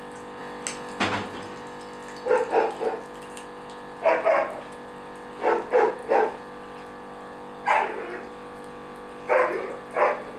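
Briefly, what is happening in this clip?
Abyssinian kittens making about a dozen short, loud calls while gnawing raw chicken heads. The calls come singly and in quick pairs during the first two-thirds, over a steady background hum.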